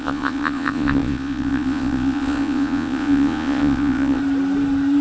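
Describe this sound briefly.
Fishing boat's engine running steadily: a constant hum with a noisy wash over it.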